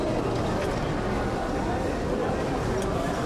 Nova Gorica, Slovenija, Kulandija - Vratca u Q